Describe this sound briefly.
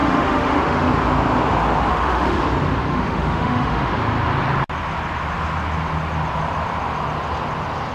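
Steady low hum of idling vehicle engines under a hiss of outdoor ambient noise. The pitch of the hum shifts at a few points.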